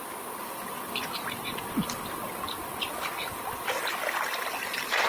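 Light water trickling and small splashes, with scattered soft clicks, then one sharp knock about five seconds in.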